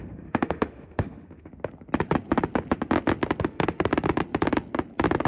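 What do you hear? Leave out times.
Fireworks finale barrage.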